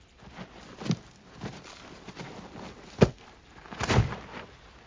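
Thuds and scuffling in sand as a lioness wrestles a gemsbok (oryx) to the ground. The loudest is a single sharp thud about three seconds in, followed by a cluster of heavier thuds.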